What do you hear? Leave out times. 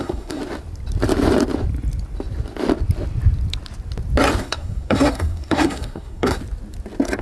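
Metal tongs raking and crunching through burnt charcoal on a steel fire pan.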